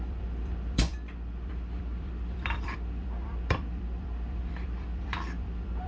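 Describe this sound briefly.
Aluminium soft-plastic bait injection mold being handled, with its metal plates giving a few sharp clicks and clinks.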